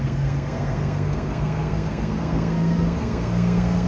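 Silver Line bus moving along the busway: a steady low hum that rises slowly in pitch and steps up a little past three seconds in, over a broad rumble.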